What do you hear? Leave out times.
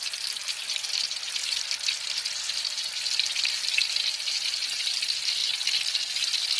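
Pieces of water snake frying in hot oil in a metal wok: a dense crackling sizzle that grows gradually louder.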